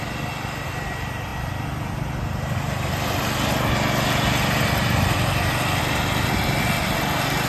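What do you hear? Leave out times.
1969 Ford 140 garden tractor's engine running steadily under load, with its mower deck cutting and mulching leaves.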